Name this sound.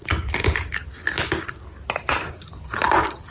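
clay eating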